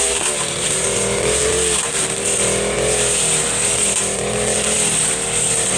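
Backpack brush cutter's two-stroke engine running at cutting speed as it mows tall grass, its pitch rising and falling slightly with the load. A few sharp ticks cut through, the loudest about half a second in.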